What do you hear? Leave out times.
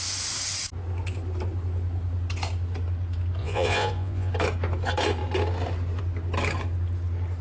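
Wooden spatula stirring and scraping sizzling curry in an aluminium pressure cooker, with repeated knocks and clinks against the metal pot.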